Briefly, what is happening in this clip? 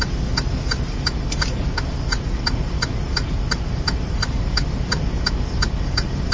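Steady low rumble of the idling semi-truck's engine heard inside the cab.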